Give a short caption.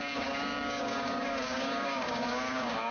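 Outboard motors of racing boats running at high revs, a steady high-pitched engine whine.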